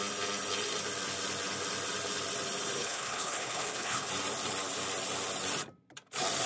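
Cordless brushless power ratchet running steadily as it spins a bolt out of the front tension arm mount, with a brief stop about five and a half seconds in before it runs again.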